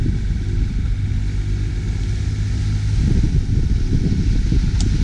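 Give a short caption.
Low, steady rumble aboard a sailboat under way in a choppy sea.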